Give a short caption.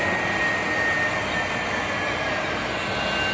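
Construction-site ambience.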